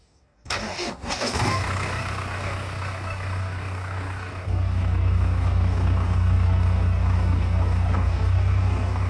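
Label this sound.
backhoe loader engine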